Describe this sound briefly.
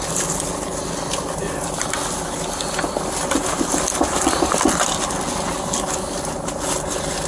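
Scattered clicks and rustling of items being handled during a vehicle search, over a steady low hum.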